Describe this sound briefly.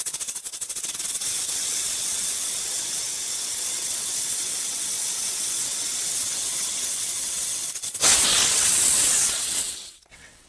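Rattlesnake shaking its tail rattle: a continuous high-pitched buzzing hiss.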